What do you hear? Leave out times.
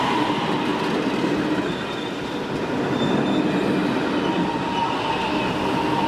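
Czech Pendolino (class 680) electric tilting train pulling away close by: a steady electric whine from the traction equipment over the rumble and clatter of the wheels on the rails as the cars pass.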